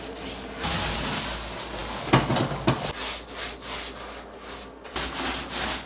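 Paintbrush and paint roller rubbing over a drywall wall in repeated strokes while wet paint is laid on.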